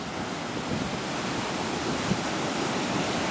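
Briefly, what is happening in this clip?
Rough storm surf breaking on the shore under hurricane winds, with the wind buffeting the microphone in irregular gusts.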